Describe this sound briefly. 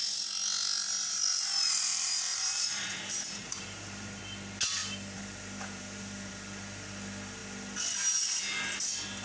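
Bench aluminium-profile cutting machine running with a steady hum.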